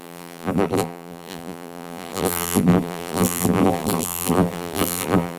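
Ratcheting box-end wrench clicking as it snugs the nylon-insert locking nut down the rear shock absorber's upper shaft: a couple of faint strokes first, then four louder runs of clicks, each shorter than half a second and less than a second apart.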